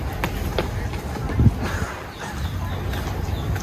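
Footsteps on a paved concrete walkway, heard as short sharp ticks over a steady low rumble. A single louder low thump comes about one and a half seconds in.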